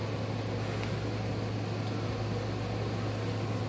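Steady low hum with an even hiss underneath, unchanging throughout, with one faint click about a second in.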